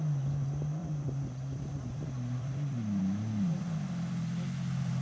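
Jet ski engine running at speed as the watercraft passes. The steady engine note wavers, dips about three seconds in, then slides down near the end.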